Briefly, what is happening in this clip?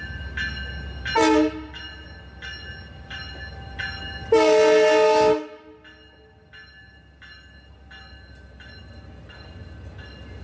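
A grade-crossing warning bell rings in rapid, steady strokes. A train horn gives a short blast.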